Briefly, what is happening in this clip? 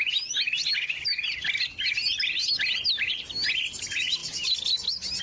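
Green leafbird (cucak ijo) lure recording: a dense, unbroken stream of fast rising and falling chirps from several birds calling at once. This is a bird-trapping call meant to draw in wild leafbirds.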